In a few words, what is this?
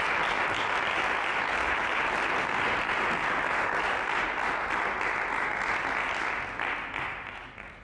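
applause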